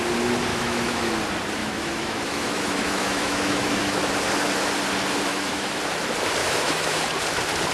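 Steady rushing noise of shallow sea surf washing along the shore. A faint low hum runs underneath, stepping down in pitch a few times.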